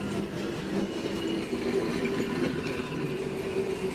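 Passenger coaches of a steam train rolling slowly past close by, their steel wheels running on the rails, with a steady low tone under the rolling noise.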